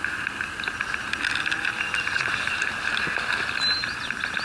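Scattered light clicks and knocks over a steady high hiss.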